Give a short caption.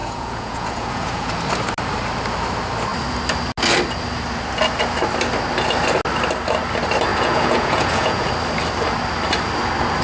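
Handling noise from the engine's shroud parts and hoses being fitted back on by hand: a few sharp clicks and knocks.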